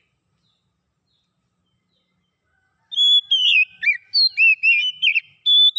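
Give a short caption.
Oriental magpie-robin singing.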